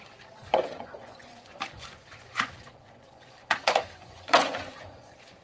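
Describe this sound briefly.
Water splashing.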